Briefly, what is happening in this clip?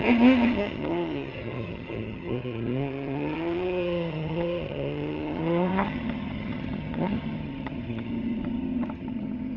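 Stunt motorcycle engine revving hard and falling back again and again under the rider's throttle, heard close up from an onboard camera.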